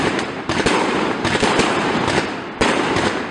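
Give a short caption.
Hallmark 'Power House' 200-shot firework cake firing shot after shot in rapid succession.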